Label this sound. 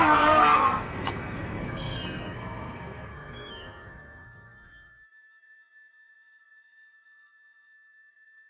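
man's voice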